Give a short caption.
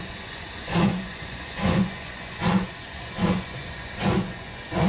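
Steam locomotive exhaust beats over a steady hiss of steam.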